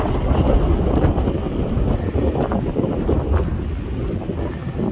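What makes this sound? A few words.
wind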